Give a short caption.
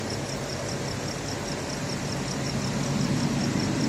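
Crickets chirping in a high, evenly pulsing trill, faint.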